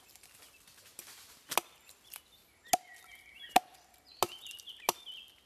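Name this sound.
axe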